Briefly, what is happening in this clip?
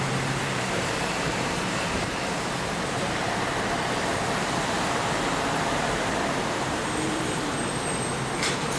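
Steady rumble of road traffic.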